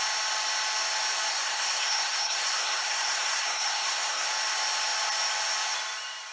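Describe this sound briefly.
Metal lathe running with a steady gear whine while turning a steel bar with a tool bit.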